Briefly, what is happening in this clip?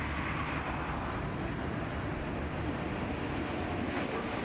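Hamburg U-Bahn DT2 train running on a steel elevated viaduct: wheels rumble on the track.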